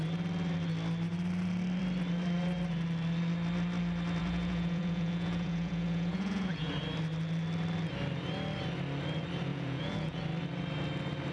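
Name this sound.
drone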